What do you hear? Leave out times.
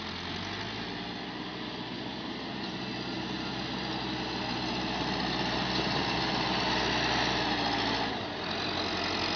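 Massey Ferguson 385 tractor's four-cylinder diesel engine running under load as it pulls a heavily loaded trolley, growing steadily louder as it comes closer.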